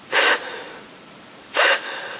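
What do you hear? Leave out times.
A woman's sharp, frightened gasping breaths while crying.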